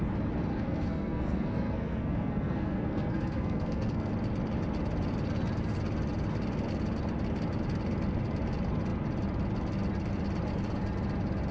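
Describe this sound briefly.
Steady car interior noise at a motorway cruise of about 130 km/h: the engine humming evenly at around 3,000 rpm under continuous road and wind noise.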